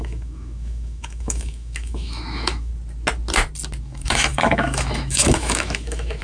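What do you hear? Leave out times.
A planner cover being worked onto the coil binding of a spiral planner by hand.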